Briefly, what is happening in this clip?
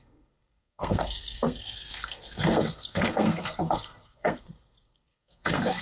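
Kitchen tap running into the sink in several stretches, broken by short pauses, as raw pork and chicken are rinsed under it by hand.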